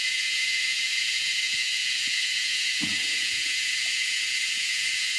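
A chorus of three or four cicada species calling together, a steady, unbroken high-pitched hiss with a constant whine running through it.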